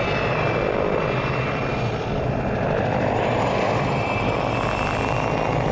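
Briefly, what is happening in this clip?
PZL-Świdnik Mi-2 helicopter flying close by in a display: the whine of its twin GTD-350 turboshaft engines over the rotor noise, loud and continuous, the whine sliding down in pitch and back up as the helicopter passes and turns.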